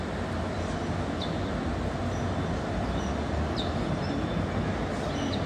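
Low, steady rumble of a distant approaching train, with short, high bird chirps scattered through it.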